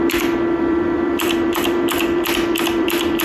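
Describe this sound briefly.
Keystrokes on the Dolch PAC 60 luggable's drop-down keyboard: a single press.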